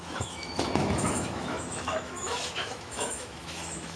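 A puppy whimpering softly, mixed with rustling and handling noises as it is petted.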